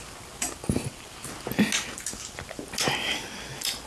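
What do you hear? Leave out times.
Close-miked eating sounds of two people eating fried pork with their fingers: chewing and lip smacking with many short, sharp, wet clicks.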